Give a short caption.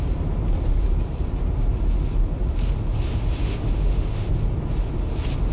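Strong wind buffeting the microphone in a snowstorm: a loud, steady, deep rumble.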